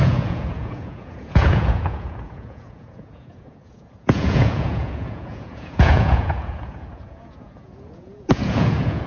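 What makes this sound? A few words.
fireworks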